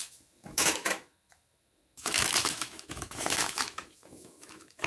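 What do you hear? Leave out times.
Plastic food packaging and paper wrappers crinkling as they are handled and opened: a sauce sachet and a clear plastic tub with a peel-back lid. It comes on and off, with a couple of short pauses.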